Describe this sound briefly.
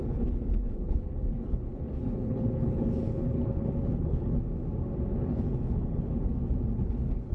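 Car driving, heard from inside the cabin: a steady low rumble of engine and road noise.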